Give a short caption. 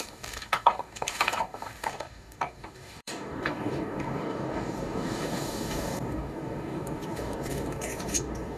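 A hand-forged axe chopping and splitting wood into pointed stakes.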